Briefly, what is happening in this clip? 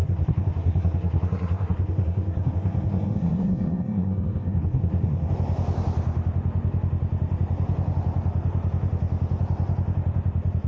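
Motorcycle engine idling steadily at a standstill.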